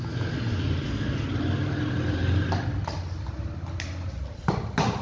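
A steady low motor rumble that fades about four and a half seconds in, with several sharp knocks in the second half, the loudest two near the end.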